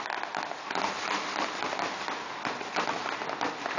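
Aerial firework shells bursting in quick, irregular succession, several sharp bangs a second with no pause between them.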